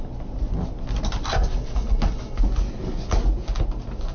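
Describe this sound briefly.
Shrink wrap being cut and peeled off a cardboard trading-card hobby box, the plastic crinkling, with scattered clicks, taps and scrapes of the box being handled.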